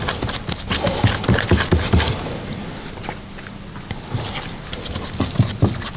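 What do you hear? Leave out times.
Gloved hands working soft pumpkin kibbeh dough over a steel bowl: quiet, irregular squishing and patting.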